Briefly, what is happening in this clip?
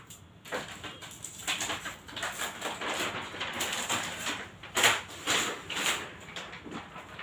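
Paper posters being peeled off a wall and handled: an irregular rustling and crinkling of paper, with a few sharper crackles.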